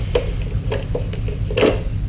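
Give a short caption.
Hand-tool work on a motorcycle: scattered light clicks and small knocks of a screwdriver turning screws and of parts being handled.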